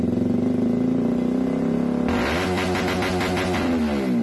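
Motorcycle engine revving, held at a steady high pitch, turning rougher a little over two seconds in, then dropping in pitch near the end as the revs fall.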